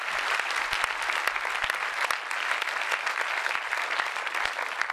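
Audience applauding, with many people clapping at once.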